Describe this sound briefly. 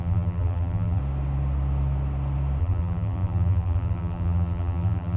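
Daewoo 75V mini excavator's diesel engine running steadily, a deep, even drone that does not change.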